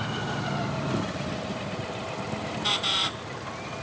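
Road traffic of motorcycles and cars, heard from within the moving traffic: a steady low engine and road rumble. About three seconds in, a brief high-pitched sound comes twice in quick succession.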